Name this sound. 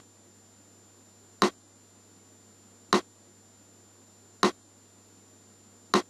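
metronome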